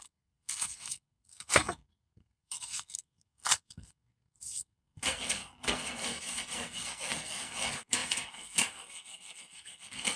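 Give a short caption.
Aluminium foil packets crinkling and rustling as they are handled.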